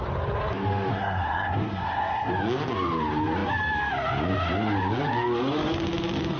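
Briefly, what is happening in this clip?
Formula One car's engine revving up and down over and over while its tyres skid and squeal, laying down smoke.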